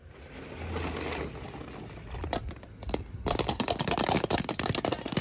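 Hard plastic toys handled by hand: a rustle with a rapid clatter of small clicks, thickest in the second half.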